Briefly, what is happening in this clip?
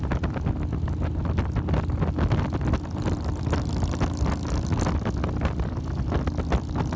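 Cruiser motorcycle engine running steadily at road speed, with wind buffeting the microphone.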